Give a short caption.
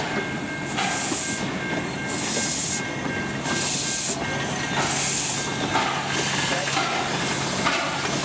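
Slow-moving steam train: carriage wheels rumbling on the rails.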